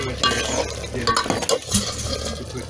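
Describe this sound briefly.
A ladle stirring a thick curry in a metal cooking pot, scraping and knocking against the pot's side in a few sharp clacks.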